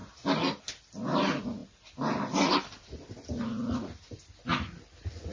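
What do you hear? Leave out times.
Two dachshund puppies growling in short, repeated bursts as they play tug-of-war and play-fight: playful growls, not aggression.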